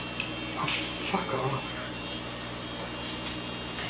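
Steady low electrical hum in a small workshop, with a brief rustle about a second in as e-bike wiring is handled at the handlebars.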